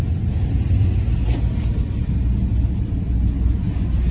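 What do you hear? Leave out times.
Steady low rumble of a motor vehicle heard from inside it while stopped.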